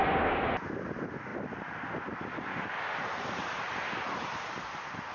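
An Airbus A380's jet engines running with a steady whine, cut off abruptly about half a second in. Then wind buffets the microphone over the distant rush of a four-engine Airbus A340 on the runway.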